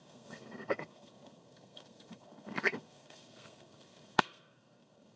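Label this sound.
sheep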